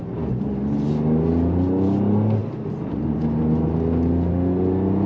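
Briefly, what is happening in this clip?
Toyota GR Yaris's 1.6-litre three-cylinder engine, on its stock tune with the RaceChip switched off, accelerating hard as heard from inside the cabin.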